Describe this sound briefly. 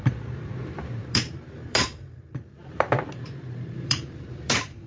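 Hammer striking a steel sleeve over an electric water-pump motor's rotor shaft, driving the worn-out ball bearings off the shaft.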